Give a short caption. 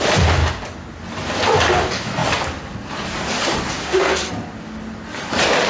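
Karate gi fabric snapping and bare feet sliding and stamping on a wooden floor during a kata.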